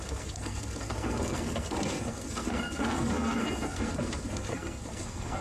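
Steam traction engine running as it drives past, a steady low chuffing rumble with clanking from its motion and wheels, loudest about two to three and a half seconds in as it comes closest.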